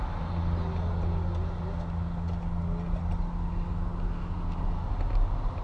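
Single-cylinder motorcycle engine idling with a steady low hum.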